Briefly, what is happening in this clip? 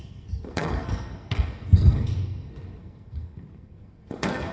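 Squash rally on a glass court.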